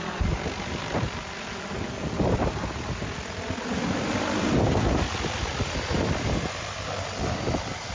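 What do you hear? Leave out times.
Multirotor rotors of a DJI Agras T40 agricultural spray drone flying overhead: a steady, dense whirring rush broken by several rough buffeting thumps.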